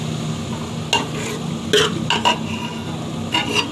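Metal spoon clinking and scraping against cooking pots as mashed boiled vegetables are scooped into a pan of fried pav bhaji masala, about seven sharp clinks in the second half over a low steady hum.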